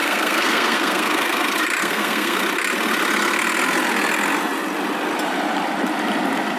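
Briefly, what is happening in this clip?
Homemade model tractor's small electric motor and gears whirring steadily as it drives.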